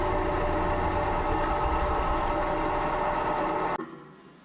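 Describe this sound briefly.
Home-built mini lathe running.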